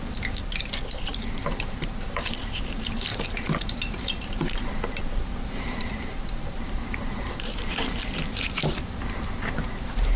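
Wet squelching and irregular clicks as fingers scrape and scoop ground watermelon pulp out of the open mouth of a hand-cranked cast-iron meat grinder. Juice drips and splatters onto the plate below.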